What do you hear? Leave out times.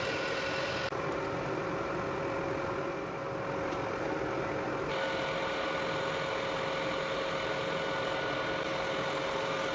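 Metal lathe running steadily with a constant whine, its spindle turning a small metal flywheel blank while it is drilled and faced, with metal-cutting noise over the whine.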